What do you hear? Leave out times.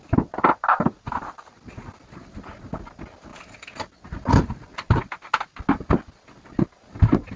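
Irregular knocks, clicks and rustles of tools and a wooden vanity unit being handled.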